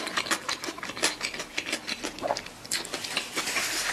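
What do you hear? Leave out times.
Close-miked ASMR eating sounds.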